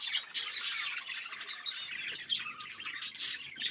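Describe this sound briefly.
A flock of budgerigars chattering continuously, many overlapping chirps and warbles at once.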